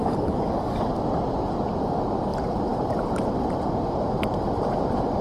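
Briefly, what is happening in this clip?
Steady rush of fast, high river current, with a few faint ticks scattered through it.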